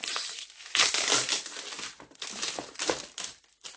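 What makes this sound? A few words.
plastic wrap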